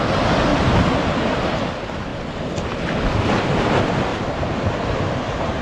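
Ocean waves washing along the shore, swelling up twice, with wind buffeting the microphone.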